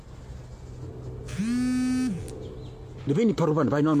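A man's voice holding one drawn-out vocal sound at a steady pitch for under a second, about one and a half seconds in, then speaking again near the end, over a low steady hum.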